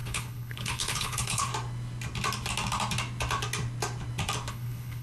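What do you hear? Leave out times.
Typing on a computer keyboard.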